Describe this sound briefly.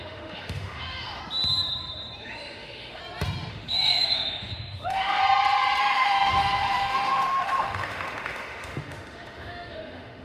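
Volleyball match sounds.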